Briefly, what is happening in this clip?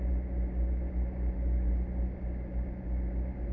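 Car driving along a sealed highway: a steady low rumble of engine and road noise.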